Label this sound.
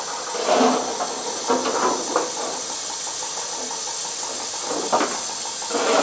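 steam locomotive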